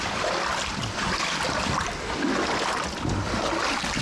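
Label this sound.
wading footsteps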